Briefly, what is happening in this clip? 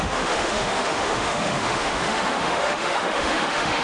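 Shallow river rapids rushing and splashing around a plastic sit-on-top kayak as it is paddled downstream, with a few sharp knocks and wind buffeting the microphone.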